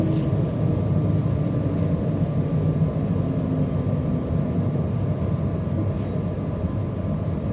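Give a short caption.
Running noise of a JR Hokkaido 721 series electric multiple unit heard from inside the passenger car: a steady rumble of wheels on rail with a low hum, easing slightly in loudness as the train slows for the next station.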